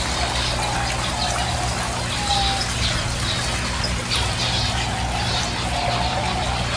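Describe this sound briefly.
Steady trickling water with small birds chirping over it, over a low steady hum.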